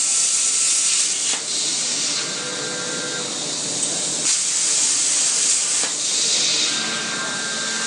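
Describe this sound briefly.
CNC plasma cutter's arc cutting through 3 mm steel plate.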